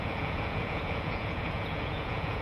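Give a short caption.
Diesel engine of a Deutsche Reichsbahn class 112 (V100) locomotive, a twelve-cylinder diesel with hydraulic transmission, running steadily.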